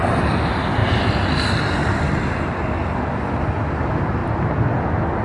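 Steady outdoor rumble of wind buffeting the microphone, mixed with distant road traffic.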